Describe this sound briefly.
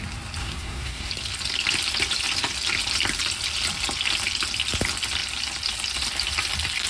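Meat-stuffed baby capsicum halves frying in oil in a non-stick pan.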